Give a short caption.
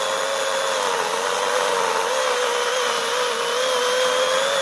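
Battery chainsaw's electric motor whining under load as the chain cuts through a fallen log, the pitch dipping and recovering as the chain bites.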